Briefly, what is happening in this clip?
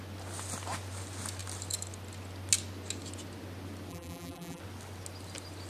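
A tent being pitched.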